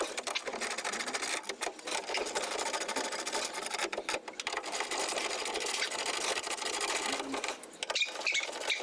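Rapid, continuous clicking of a hand ratchet as bolts on the engine-bay covers are run in, over a steady hiss.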